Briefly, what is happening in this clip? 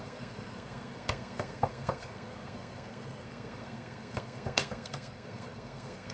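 A kitchen knife slicing through rolls of filo pastry in a metal baking pan, its blade clicking and tapping against the pan in scattered sharp knocks, a few at a time. A steady low hum runs underneath.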